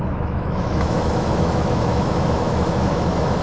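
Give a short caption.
Datsun Go's three-cylinder engine idling, heard from inside the cabin, while the air-conditioning blower is switched up: a few clicks of the fan knob.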